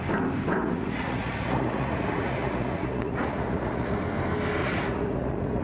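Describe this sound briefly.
Steady low drone and rumble of a car ferry's engines and machinery running while it manoeuvres to berth.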